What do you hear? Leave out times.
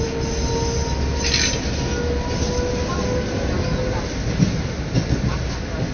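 Rusich articulated metro train running along the track, heard from inside the car: a steady low rumble of wheels and car body with irregular knocks from the rails.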